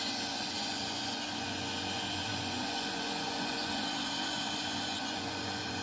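CNC router spindle running with a small end mill cutting short slots in a Corian solid-surface sheet: a steady whine over the hiss of the cut.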